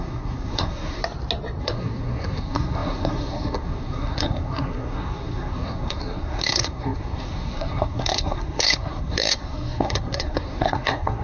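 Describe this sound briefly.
Handling noise from hands gripping and adjusting the camera right at the microphone: scattered clicks and knocks.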